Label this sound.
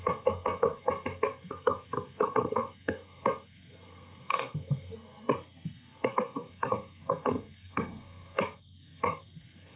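clicking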